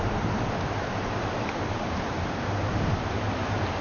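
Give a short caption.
Fast mountain river running over rapids: a steady, unbroken rush of whitewater.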